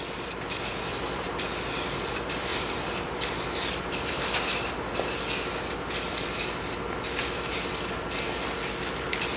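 Hydro-dipping activator hissing out of a spray onto the floating film in repeated passes, with a brief break about once a second, until the spraying stops near the end.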